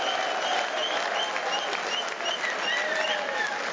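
Audience applauding, the clapping going on without a break, with a few voices calling out over it.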